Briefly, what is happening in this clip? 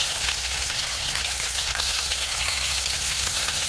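Battered food deep-frying in hot oil in a metal wok, with a steady dense sizzle and crackle.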